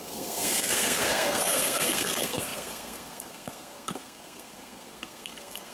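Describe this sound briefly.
Handling noise of watercolour painting.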